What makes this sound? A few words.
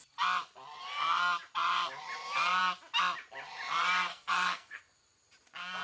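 goose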